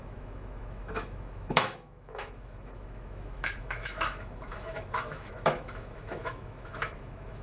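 Metal clicks and clinks from hands and tools working on an antique Briggs & Stratton small engine's carburetor. A single sharp knock comes about one and a half seconds in, then a scatter of lighter clicks.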